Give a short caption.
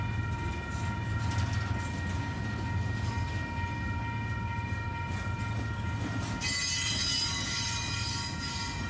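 Double-stack intermodal freight train rolling past: a steady rumble of wheels on rail.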